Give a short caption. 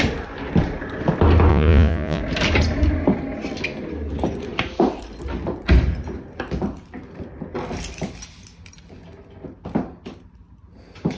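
Knocks, clicks and rustling from an interior door being opened and passed through.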